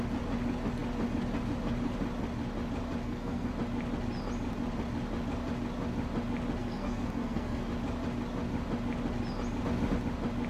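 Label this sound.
motor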